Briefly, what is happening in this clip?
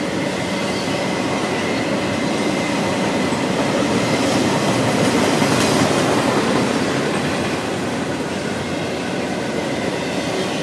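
Double-stack intermodal well cars of a freight train rolling past at speed.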